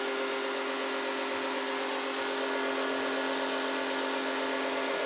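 Powerhouse electric pressure washer's motor and pump running steadily, with the water jet hissing from the spray wand; it runs continuously without stuttering, its automatic pressure switch bypassed. Near the end the motor winds down with a falling pitch.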